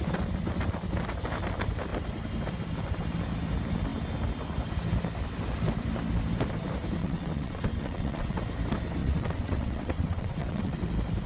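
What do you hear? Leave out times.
Bell UH-1 Huey helicopter in flight, heard from inside the cabin: the steady, loud drone of its main rotor and turboshaft engine, heaviest in the low end.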